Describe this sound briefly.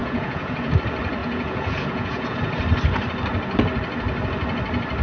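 Cardboard carton handled as a plastic dropper bottle is slid out of it.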